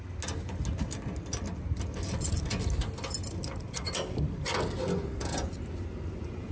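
A bunch of keys jingling and clicking as a key is worked in a door lock and turned, with a few louder sharp clacks between about three and a half and five seconds in.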